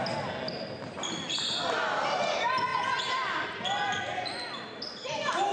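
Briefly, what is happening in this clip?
Basketball game in a gymnasium: many voices of players and spectators calling out and shouting over one another, with a basketball bouncing on the hardwood floor.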